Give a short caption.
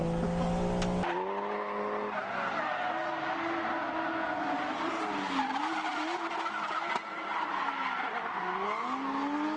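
Toyota JZX100 Chaser's straight-six revving hard through a drift, its pitch swinging up and down with the throttle, heard from inside the cabin.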